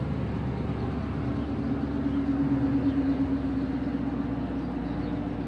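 A 2016 Dodge Charger R/T's 5.7-litre HEMI V8 idling steadily with a low hum, still cold shortly after a cold start. It swells slightly louder about two to three seconds in.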